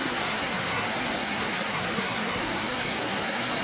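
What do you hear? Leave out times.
EP07 electric locomotive standing at a platform with its cooling blowers running, a steady whooshing drone that neither rises nor falls.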